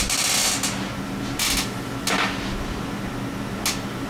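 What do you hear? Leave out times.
A hand clicking and handling something at the front of a running computer case.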